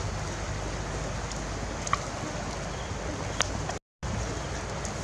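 Fish and prawns sizzling on a wire grill over an open wood fire: a steady hiss with a few sharp pops and crackles. The sound cuts out for a moment a little after three and a half seconds in.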